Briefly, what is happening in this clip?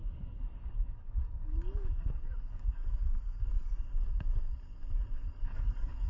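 Mountain bike ridden fast along a dirt trail: the bike rattles and knocks over bumps and roots, with a steady rumble of wind on the microphone. It eases off briefly a couple of times.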